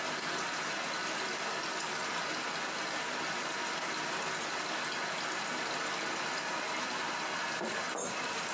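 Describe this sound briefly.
Water-jet aspirator running off the tap: a steady rush of water as it pulls vacuum through a glass fritted filter funnel. It is working hard because the concentrated sulfuric acid slurry is so thick.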